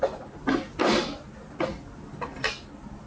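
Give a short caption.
Hand tools being packed away: about ten irregular short clicks, clacks and knocks, some ringing briefly.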